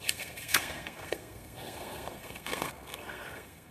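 A few soft, sharp clicks in the first second and a half, then faint rustling over quiet room tone.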